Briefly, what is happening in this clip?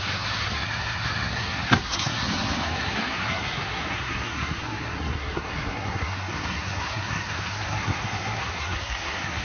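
Dodge Ram's 5.9-litre Cummins inline-six turbo diesel idling steadily with a low rumble.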